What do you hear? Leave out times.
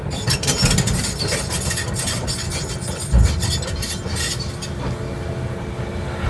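Hydraulic excavators at work.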